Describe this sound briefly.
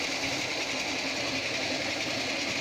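Motorized grain mill running steadily as it grinds dried fava beans into flour.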